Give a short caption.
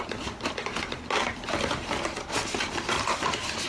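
A small cardboard box and the cardboard flaps of an advent calendar being handled. There is a string of soft, irregular scrapes, taps and rustles as the box is pulled from its compartment.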